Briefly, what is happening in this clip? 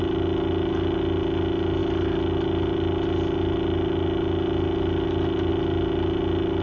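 A steady electrical hum, with a few faint clicks from a CD box set's packaging being worked at by hand to free a stuck disc.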